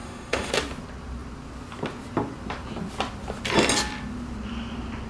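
Small metal object handled in the hands, giving a series of sharp clinks and clicks, with a louder clatter about three and a half seconds in, over a steady low hum.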